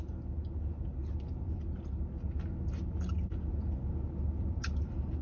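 A person chewing a mouthful of soft, sauce-soaked burrito with the mouth closed, with faint wet mouth clicks and one sharper click near the end. A steady low hum runs underneath.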